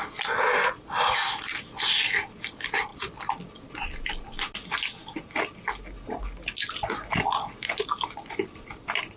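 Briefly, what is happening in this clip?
A person chewing a consommé-dipped birria taco close to the microphone.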